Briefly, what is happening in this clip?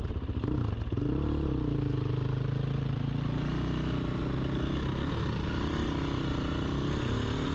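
Off-road motorcycle engine running under constantly changing throttle on a dirt trail, its pitch rising and falling.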